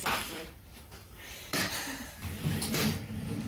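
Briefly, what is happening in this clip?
A handful of sharp knocks and thumps, about five in all, from people moving through a doorway and handling a door.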